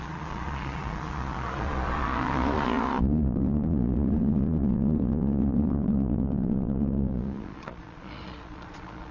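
Road traffic passing close by. A loud, low rumble builds over about three seconds, stays loud and ends abruptly about seven and a half seconds in. Under it is the steady hum of an idling diesel engine.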